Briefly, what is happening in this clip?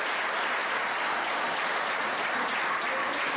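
Loud, steady audience applause.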